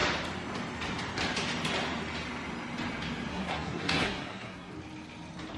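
Overhead sectional garage door rolling up its track, a steady rumble with rattling clunks from the rollers, cutting off near the end.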